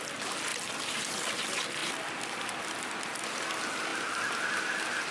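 A hand squishing and stirring a wet cornflour-and-spice masala paste in a steel bowl, a steady wet squelching with a few light clicks.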